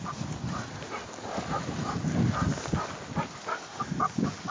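Bird dogs working a field: a run of short, irregular dog sounds.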